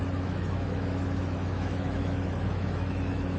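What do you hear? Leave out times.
Steady low mechanical drone, like an engine or motor running.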